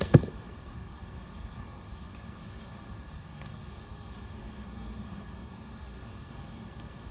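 Traditional Asiatic horsebow shot with a thumb release, loosing a full-carbon, feather-fletched arrow: one sharp, loud snap of the bowstring with a short low thrum, just under half a second in. A much fainter click follows about three and a half seconds in.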